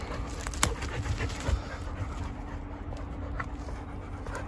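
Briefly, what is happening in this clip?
A dog panting steadily, winded from running, with a few short sharp clicks.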